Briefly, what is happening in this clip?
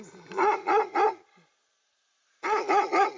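Guard dog barking in rapid volleys: four bursts of about five quick barks each, separated by short pauses.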